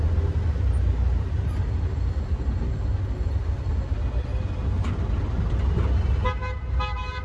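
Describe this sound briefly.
Road traffic with a steady low rumble and vehicle horns sounding.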